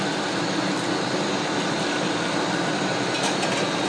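Prawns deep-frying in a wok of very hot oil: a steady sizzle and bubbling over the constant roar of a high-powered wok burner. A few light clicks come near the end.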